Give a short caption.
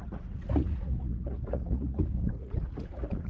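Water slapping against a small boat's hull, with wind buffeting the microphone and many small knocks.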